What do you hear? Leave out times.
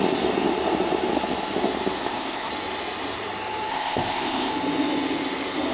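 Xiaomi Mi Vacuum Cleaner Mini handheld vacuum switching on, its whine quickly rising to a steady pitch, and running on its normal (lower) power setting while it sucks up coffee granules.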